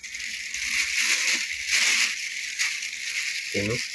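Pliers scraping and crunching against a locking clip on a washing machine's plastic spin-motor mount as the clip is pressed into place. The rough noise swells about one and two seconds in.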